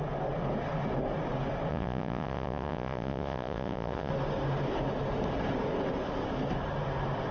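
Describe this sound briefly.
Passenger train coaches running along the track, heard from the rear of the train: a steady rolling noise of wheels on rail with a constant low hum.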